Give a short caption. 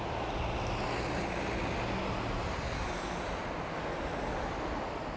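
City street traffic heard from a moving bicycle.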